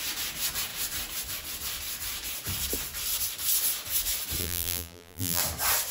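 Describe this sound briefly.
Hand sanding block with dry sandpaper scrubbing across 2K filler primer on a car body panel, in quick, steady back-and-forth strokes. This is the filler being sanded flat to level out low spots before painting.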